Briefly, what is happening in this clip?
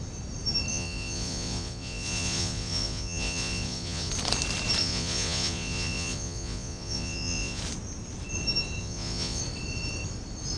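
Night insects calling.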